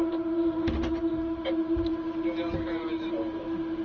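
A steady, even-pitched machine hum, with background voices and a few low knocks.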